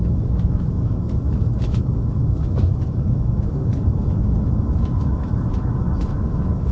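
A steady low rumble with faint scattered clicks and ticks over it.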